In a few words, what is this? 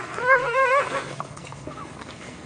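puppy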